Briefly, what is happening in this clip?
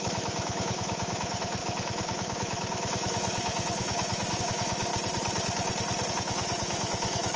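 Old single-cylinder diesel farm engine running steadily and smoothly with a fast, even beat, belt-driving an irrigation water pump.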